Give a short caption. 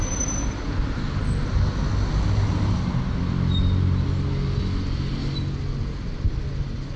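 Street traffic: a steady low rumble of road vehicles.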